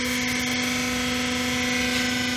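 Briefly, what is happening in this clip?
Vacuum homogenizer emulsifying mixer running under power: a steady electric motor hum with a clear low tone and its overtones.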